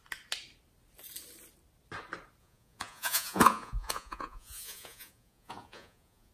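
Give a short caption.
Hands handling small plastic containers and toys close to the microphone: irregular clicks, taps and crinkly rustles of plastic as lids and cases are opened and moved.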